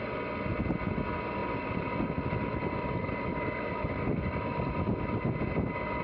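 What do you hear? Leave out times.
Wind buffeting the microphone and water rushing along the hull of a J/111 sailboat under sail, with a steady high whine running under it.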